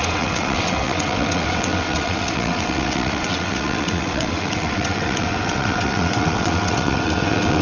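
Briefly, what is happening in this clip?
Eberspächer BA6 gasoline heater from a VW Bus running on a bench, giving a steady whirring hum with a deep low drone.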